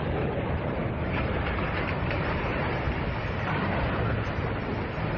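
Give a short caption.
A large steel ship ploughing ashore and crashing into a hulk: a loud, continuous crashing and grinding noise with a low rumble underneath.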